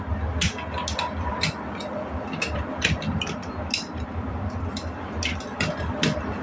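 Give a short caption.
Small plastic building bricks clicking as they are handled and pressed together.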